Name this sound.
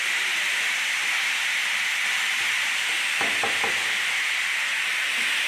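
spiral separator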